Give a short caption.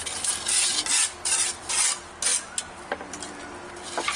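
Steel trowels scraping and rubbing wet cement mortar into the joints between flagstones, in many short, irregular strokes with a few brief pauses.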